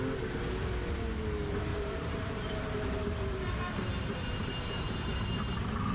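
Traffic noise in a stop-and-go jam: a steady low rumble of engines, with an engine revving up and settling right at the start and again near the end.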